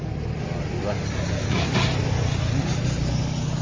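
A motor vehicle passing on the road, its engine drone building to a peak about two seconds in.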